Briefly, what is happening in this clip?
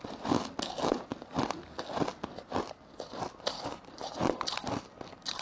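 Crushed ice crunched between the teeth.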